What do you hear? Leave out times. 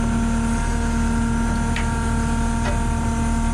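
Skid steer's diesel engine running steadily under load as its forks lift a dump truck box whose own hydraulics have failed, with a few metallic clicks and knocks.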